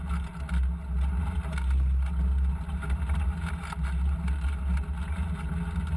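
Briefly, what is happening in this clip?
Side-by-side UTV's engine running with a steady low rumble as it crawls over a rocky creek bed, with scattered knocks and clatter from the rough ground.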